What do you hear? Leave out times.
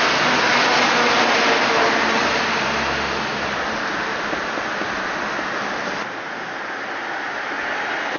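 Street traffic.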